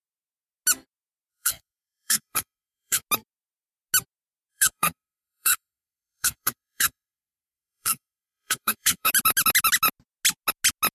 Sound effects > Objects / House appliances
TOYMisc-Samsung Galaxy Smartphone, MCU Dog Toy, Squeaking 01 Nicholas Judy TDC
A dog toy squeaking. Recorded at Five Below.